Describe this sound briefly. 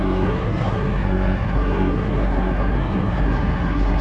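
Kubota L2501 compact tractor's three-cylinder diesel engine running steadily, heard up close.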